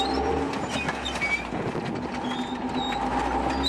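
Tracked military tank driving slowly away from a crushed car: a steady engine drone and low rumble, with the steel tracks clattering and giving short high squeaks.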